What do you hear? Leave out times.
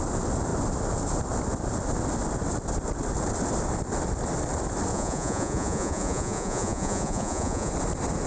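Steady rushing wind and road noise from a motorcycle ride at speed, with no clear engine note standing out.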